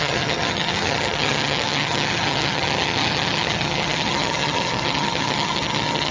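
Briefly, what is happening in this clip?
Toyota Hilux 2.5 D-4D four-cylinder turbo-diesel running hard on a chassis dynamometer during a power run, with its pitch rising slowly as the revs climb, over the noise of the tyres turning on the rollers.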